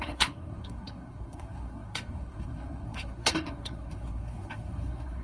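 Metal pick clicking and knocking against cast-iron bungeoppang molds as finished fish-shaped buns are picked out, a few sharp knocks with the loudest about half a second and three seconds in, over a steady low rumble.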